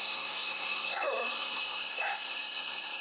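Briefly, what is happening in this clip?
Esky Big Lama coaxial electric RC helicopter in flight.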